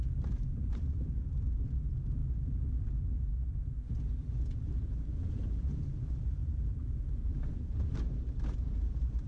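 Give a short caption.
A car driving along a dirt track: a steady low rumble of engine and tyres, with a few sharp knocks scattered through.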